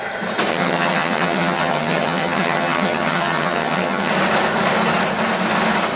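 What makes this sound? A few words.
cold saw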